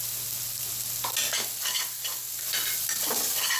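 Onion and spice masala sizzling in oil in a frying pan. About a second in, a metal spatula starts stirring and scraping it around the pan in quick, irregular strokes.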